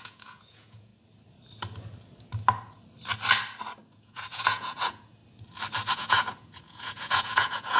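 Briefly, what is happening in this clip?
Chef's knife slicing green bell pepper into strips on a cutting board: short runs of quick cuts with a rasping scrape against the board, broken by brief pauses.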